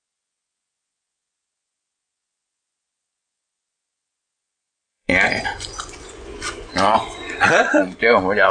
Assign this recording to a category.
Speech > Solo speech